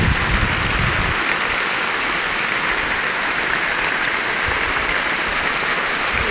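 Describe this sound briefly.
Rain falling on open reservoir water, a steady hiss of drops hitting the surface.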